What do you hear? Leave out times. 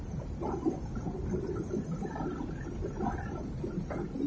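Metre-gauge passenger train running uphill, heard from beside the coach: a steady, dense rumble and rattle of wheels and coach.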